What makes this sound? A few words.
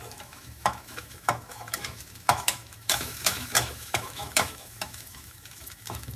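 spatula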